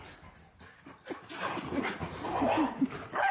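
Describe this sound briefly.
Two dogs, a small black-and-tan dog and a large white dog, playing and barking in short irregular bursts.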